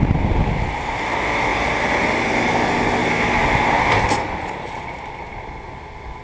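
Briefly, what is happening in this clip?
2011 Goodman GSC13 4-ton central air conditioner condenser running: a steady hum with the rush of the condenser fan blowing air.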